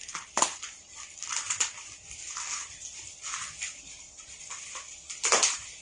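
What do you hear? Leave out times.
Plastic garment packaging rustling and crinkling as wrapped clothes are handled.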